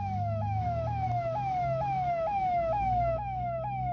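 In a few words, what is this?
siren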